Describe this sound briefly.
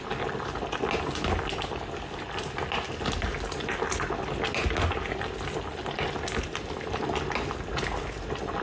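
Beef stew simmering quietly in an enamelled pot while a wooden spoon stirs the meat and vegetables.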